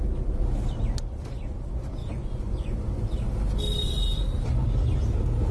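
Low, steady rumble of motor vehicles, growing louder toward the end, with a sharp click about a second in and a brief high-pitched beep about four seconds in.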